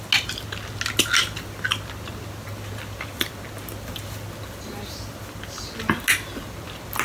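Snow crab leg shells being cracked and snapped apart, irregular sharp cracks and clicks, with close-up chewing.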